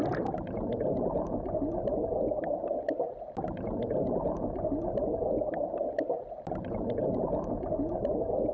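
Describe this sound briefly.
Water churning underwater, heard through a submerged camera: a dense bubbling and gurgling with scattered sharp clicks.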